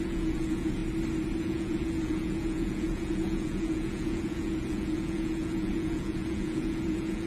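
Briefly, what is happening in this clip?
Steady jet airliner cabin noise while taxiing: the jet engines and cabin air make an even drone, with a constant low hum. The level does not rise, so this is not yet the takeoff roll.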